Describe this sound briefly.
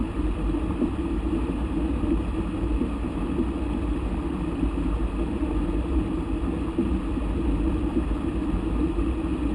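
Steady low rush of river water from nearby rapids, an even roar with no breaks.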